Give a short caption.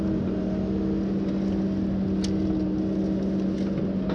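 Tigercat T234 knuckleboom log loader's diesel engine running steadily under hydraulic load as the boom and grapple work, with scattered clunks of logs knocking together in the grapple.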